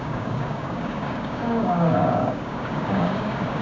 Arizona Regen Leinenknarren
Shot in the bunk of a motorboat at night in the rain. The rain rushes, the ropes creak, the boat hits the jetty once
boat, bunk, rope, rain, field-recording, water